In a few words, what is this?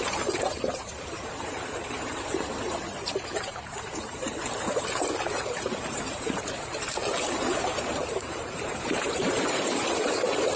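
sea waves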